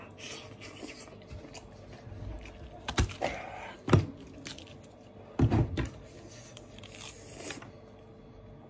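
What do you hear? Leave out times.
Cooked goat head being torn apart by hand: wet, sticky tearing and squelching of meat and sauce.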